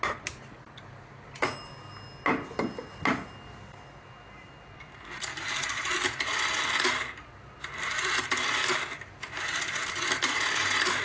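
Kirk F61 rotary telephone dial being wound and released three times, each spring return a whirr of rapid ticks lasting about a second and a half. Before that, a few sharp clicks and knocks as the phone is handled, and a thin high tone for a few seconds.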